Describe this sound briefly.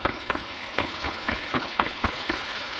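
Fireworks salvo.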